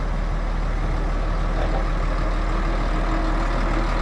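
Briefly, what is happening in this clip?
Caterpillar D7F crawler dozer's diesel engine running steadily and loudly, with a deep rumble and scattered metallic knocks over it.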